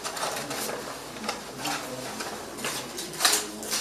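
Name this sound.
paper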